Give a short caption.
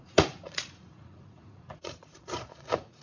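Kitchen knife cutting the kernels off fresh sweet corn cobs on a cutting board.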